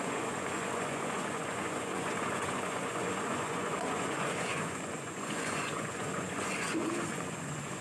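Minced beef in watery tomato and onion masala boiling hard in a pot, a steady bubbling as the water is cooked off. In the second half a spatula stirs it, with a few sharp clicks of the spatula against the pot.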